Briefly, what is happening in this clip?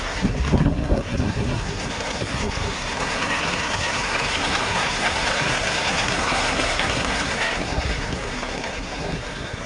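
Scania R520's V8 diesel engine idling steadily.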